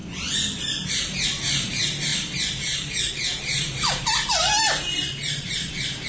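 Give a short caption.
Indian ringneck parakeet calling.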